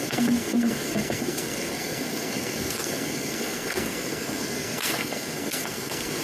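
Sharp, hollow knocks and cracks of bamboo poles being cut and handled: a quick cluster in the first second and a half, two with a brief hollow ring, then single knocks spaced out, the loudest about five seconds in, over a steady hiss.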